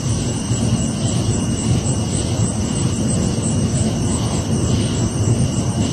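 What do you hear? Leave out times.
Crickets chirping in a steady night chorus, with a faint low rumble underneath.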